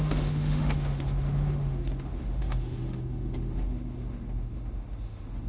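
Off-road 4x4's engine heard from inside the cabin while driving a rough dirt track, a steady low note that drops in pitch about two seconds in as the driver eases off. A few short knocks and rattles come through from the rough ground.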